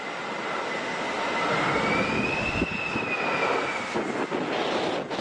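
Jet engines of an Airbus A320-family airliner on landing approach: a steady rushing noise with a whine that rises in pitch to a peak about halfway through and then falls away. Near the end, gusts of wind buffet the microphone.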